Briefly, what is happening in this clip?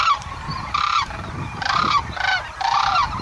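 A flock of geese flying overhead, honking over and over.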